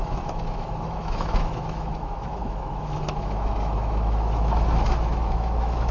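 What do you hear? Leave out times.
Inside a car driving through deep snow: a steady low engine and road rumble with a faint steady whine, and scattered clicks and knocks.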